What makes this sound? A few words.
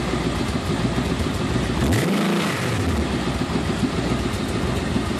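car engine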